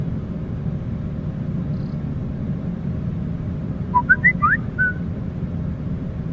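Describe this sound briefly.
Birds chirping over a faint steady room hum.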